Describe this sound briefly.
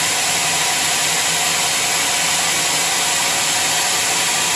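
Sawmill's large vertical band saw running, its blade cutting through mahogany with a steady high hiss.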